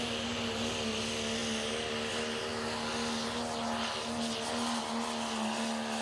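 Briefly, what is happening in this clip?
Diesel four-wheel-drive pickup truck engine held at high revs under full load while pulling a weight-transfer sled.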